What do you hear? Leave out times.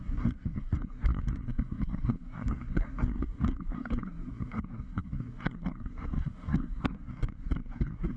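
Wind buffeting the microphone of a rig-mounted action camera while a windsurf board planes over chop, a steady rumble of wind and rushing water crowded with quick, irregular knocks and slaps.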